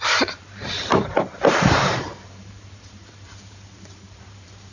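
Hair straightener being picked up and handled: two sharp knocks about half a second apart, followed by a short rustle, then only a faint steady hum.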